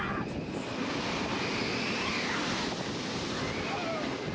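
Loud, steady wind rush buffeting the microphone of a handheld camera riding a roller coaster at speed. A few long yells from riders rise and fall over it.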